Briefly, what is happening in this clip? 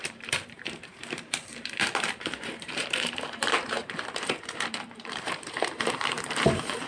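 Plastic courier mailer bag crinkling and crackling as it is handled and cut open with a small blade.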